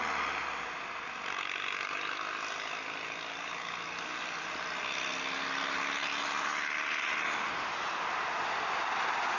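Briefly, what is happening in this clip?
Mercedes-Benz 710 light truck's diesel engine pulling away and driving past.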